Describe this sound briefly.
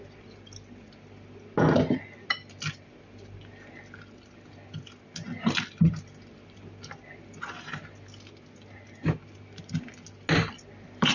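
Metal spoon stirring a thick, wet fritter batter in a glass bowl: irregular squelches and scrapes, with sharp clinks of the spoon against the glass.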